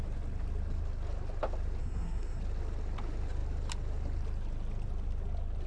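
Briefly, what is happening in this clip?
Outboard motor running steadily at trolling speed, a continuous low drone mixed with water rushing past the hull.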